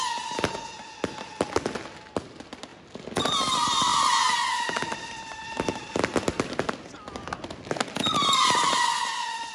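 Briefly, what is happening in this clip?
Kingsmen 'Renaissance' 108-shot fireworks cake firing: a quick run of bangs and crackles.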